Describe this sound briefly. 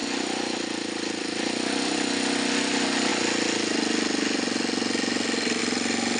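Saito FG-20 20cc four-stroke gasoline engine on an RC Cessna 182 model idling as the plane taxis on grass.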